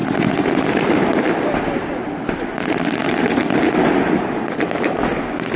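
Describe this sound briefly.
Daytime fireworks: a few separate bangs.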